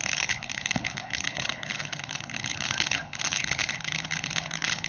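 Ground fountain firework spraying sparks with a steady hiss and fine crackling.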